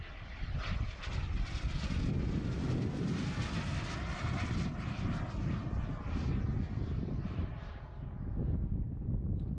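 Turbine-powered RC jet (King Cat) making a fast pass: a jet whoosh and whine builds, is loudest through the middle, and fades near the end, its tone dropping in pitch as it goes by.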